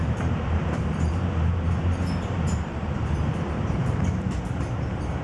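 Dennis Dragon double-decker bus running with a steady low engine drone as it pulls away, heard from inside the upper deck, with light scattered rattles.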